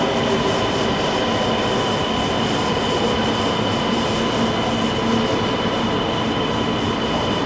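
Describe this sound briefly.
E926 'East i' Shinkansen inspection train running along the tracks.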